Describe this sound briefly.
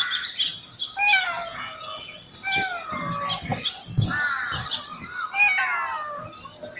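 Kittens meowing over and over: many short, high-pitched cries, each falling in pitch, overlapping and repeating without a break.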